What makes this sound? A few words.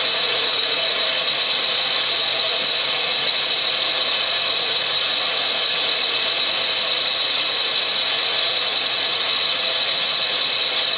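tool grinder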